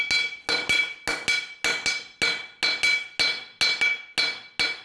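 Farrier's hammer striking a horseshoe on a steel anvil in a steady rhythm, about two blows a second, with a lighter second tap after most blows and a metallic ring. This is the drawing of a toe clip: its base is being set on the shoe.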